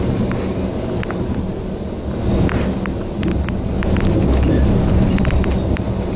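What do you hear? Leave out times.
Cabin sound of a bus on the move.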